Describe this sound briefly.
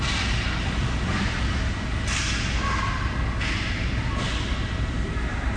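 Ice rink sound: a steady low rumble with repeated short scraping hisses of skate blades on ice.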